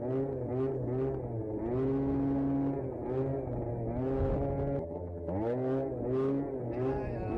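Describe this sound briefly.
Genuine Roughhouse 50 scooter's small two-stroke engine.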